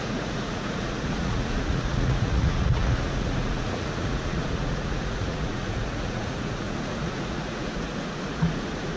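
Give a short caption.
Fast mountain river rushing over rocks through whitewater rapids: a steady, full rushing-water noise.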